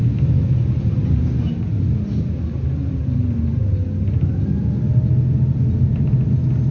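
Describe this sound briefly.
Stagecoach single-decker bus heard from inside while it drives, its engine rising and falling in pitch several times as it speeds up and slows, over a steady low rumble.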